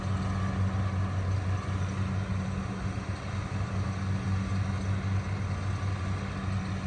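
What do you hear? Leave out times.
Kubota DC-70 combine harvester's diesel engine running steadily under load as the machine cuts and threshes lodged rice, a constant low hum.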